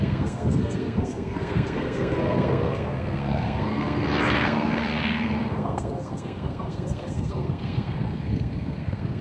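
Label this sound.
biplane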